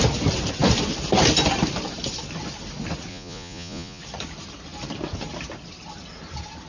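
Clear plastic reptile tubs and their shelving rattling and clattering as an earthquake shakes them. The rattling is loudest in the first two seconds, then settles to a lighter, uneven rattle.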